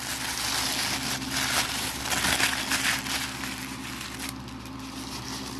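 Tissue packing paper crinkling and rustling as it is handled and unwrapped, loudest around the middle and thinning out in the last second and a half.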